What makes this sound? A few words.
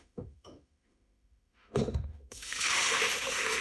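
pouring water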